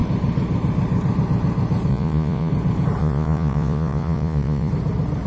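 Heavy diesel truck engine running steadily with a low drone.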